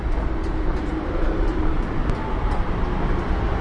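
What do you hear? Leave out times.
City street ambience: a steady low rumble of vehicle traffic.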